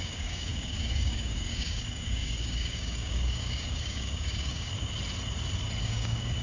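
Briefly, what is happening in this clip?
Summer evening insects chorusing, a steady high buzz throughout.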